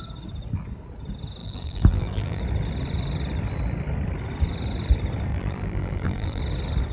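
Insects trilling in repeated bouts of about a second each, a high rapid pulsing, over a low steady rumble, with one short thump about one and a half seconds in.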